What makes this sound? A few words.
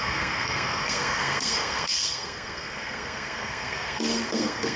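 oil pouring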